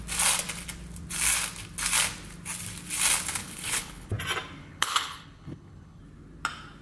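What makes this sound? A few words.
scissors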